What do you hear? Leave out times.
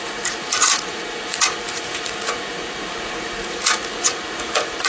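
Light clicks and taps of steel tubing and hand tools being handled at a drill-press vise.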